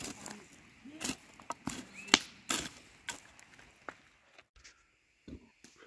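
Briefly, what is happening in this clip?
Wood campfire crackling with scattered sharp pops and clicks as the embers are stirred with a stick.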